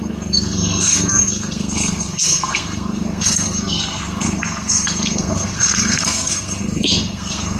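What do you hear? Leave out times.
Macaques handling and eating banana peel: scattered short crackles and clicks.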